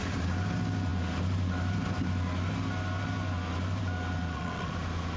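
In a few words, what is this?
truck engine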